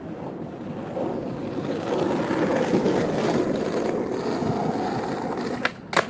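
Skateboard with hard wheels and loose trucks rolling over rough asphalt, the rolling noise swelling as it passes close by. Near the end, two sharp cracks about a third of a second apart: the tail popping for a small ollie, then the louder landing.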